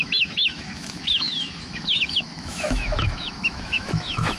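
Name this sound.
chicken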